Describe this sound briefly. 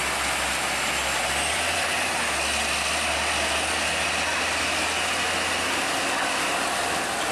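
A heavy cargo truck's engine runs under load as it tries to climb a wet hairpin, over steady traffic noise from the waiting vehicles.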